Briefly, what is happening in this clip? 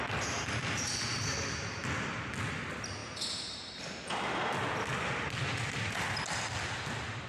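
Basketballs bouncing on a hardwood gym court: repeated short thuds throughout, echoing in a large hall, over a steady background of indistinct voices.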